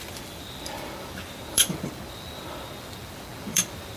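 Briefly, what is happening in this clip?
Sharp metallic clicks of climbing hardware being handled, carabiners clipping on slings.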